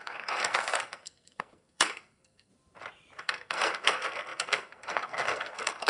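Plastic Playstix building sticks rattling and clacking together as a hand rummages through them in their box, in two spells of rattling with a single sharp click between them.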